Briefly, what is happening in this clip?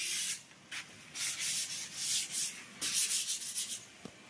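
A harsh, hissing scraping or rubbing noise.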